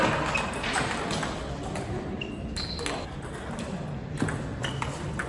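Table tennis ball in a rally: sharp clicks as it is struck by the rubber-faced bats, and short ringing pings as it bounces on the table, several times over.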